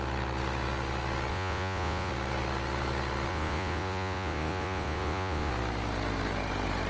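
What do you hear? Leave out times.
Paramotor's two-stroke engine and propeller running steadily in flight.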